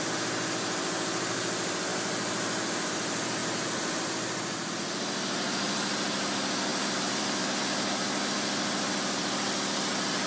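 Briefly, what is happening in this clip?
Spray foam equipment running while closed-cell foam is sprayed onto steel beams: a steady machine hum under a loud, even hiss.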